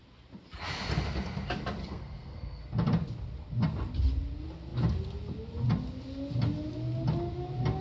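Seibu 2000 series electric train pulling away: a sudden hiss about half a second in, then the wheels thumping over rail joints at a steady pace while the motor whine rises steadily in pitch as the train gathers speed.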